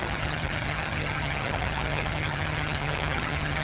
員山公園, Yuanshan Township - The sound of water
In the Park, The sound of water
Sony PCM D50+ Soundman OKM II